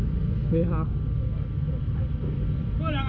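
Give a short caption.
Market chatter: voices talking on and off over a steady low rumble.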